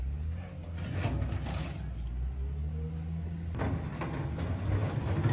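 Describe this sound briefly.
Hyundai wheel loader's diesel engine running and revving under load, with repeated crashes and scrapes of rubble and corrugated sheet metal as the bucket tears down a small structure.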